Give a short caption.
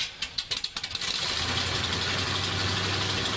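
1980 Chevrolet K5 Blazer engine starting cold through open headers with no exhaust.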